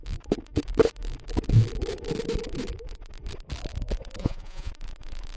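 Muffled, low sloshing and irregular knocks of pool water against a camera held at or below the surface while a swimmer moves.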